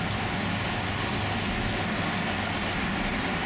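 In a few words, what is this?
ambient rumble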